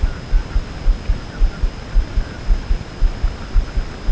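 Dull low thumps about twice a second, a baitcasting reel being cranked during a lure retrieve.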